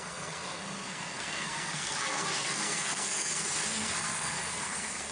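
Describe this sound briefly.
OO gauge model train running past on the track.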